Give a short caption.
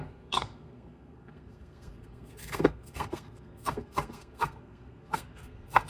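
Kitchen knife cutting bell pepper and tomato on a wooden cutting board.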